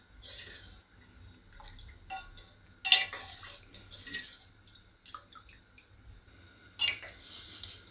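A metal spoon stirring thin dal in a stainless steel pot, scraping and clinking against the pot's sides as the liquid swishes. The sharpest clinks come just under three seconds in and again near the end.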